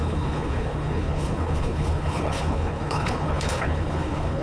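Caliper being slid and set against the underside of a small laptop: faint rubbing and a few small clicks, the sharpest near the end, over a steady low hum.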